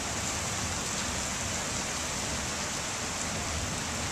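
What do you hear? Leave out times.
Heavy rain falling steadily, a constant hiss, with a few low rumbles swelling and fading now and then.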